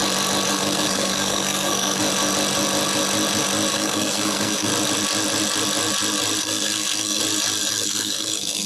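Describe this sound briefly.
Cordless impact driver hammering as it bores a 5/8-inch self-feed paddle bit into a wooden beam.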